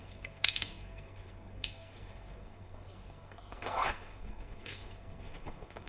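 Box cutter slitting the plastic shrink wrap on a cardboard trading-card box, heard as a series of short, sharp, scratchy strokes about a second apart, then the wrap and lid flap being pulled open near the end.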